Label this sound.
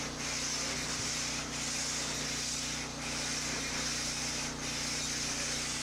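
pressure washer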